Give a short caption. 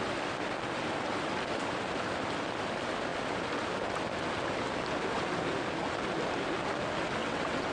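Heavy rain falling steadily on floodwater, an even hiss with no let-up.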